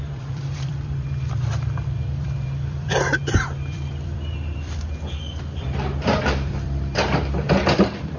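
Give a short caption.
Mini excavator's diesel engine running steadily.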